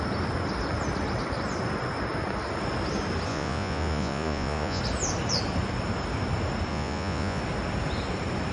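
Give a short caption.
Outdoor ambience.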